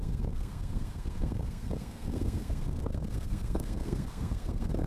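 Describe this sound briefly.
Wind buffeting the camera's microphone.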